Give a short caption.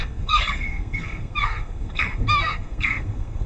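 A group of jackdaws calling: many short, sharp 'chack' calls in quick runs of two to four, overlapping from several birds.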